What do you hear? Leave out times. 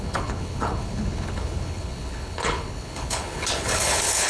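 Handling noises close to the microphone: scattered light clicks and taps.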